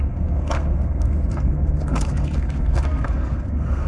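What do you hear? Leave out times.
Handling noise on a plastic fishing kayak on the water: a steady low rumble with scattered sharp knocks and clicks as the paddle and fishing gear are moved against the hull.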